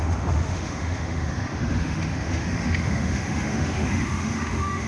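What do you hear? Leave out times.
Articulated city bus driving past close by.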